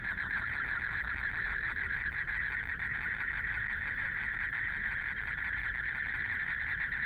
BiHu Park, Taipei City - Frogs sound
In the park, At the lake, Frogs sound, Traffic Sound
Binaural recordings
Taipei City, Taiwan, 19 March 2014, 19:31